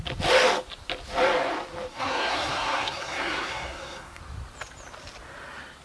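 Damp cloth rubbing over the resin drills of a sealed diamond painting: a couple of short wiping strokes, then a longer one lasting about two seconds.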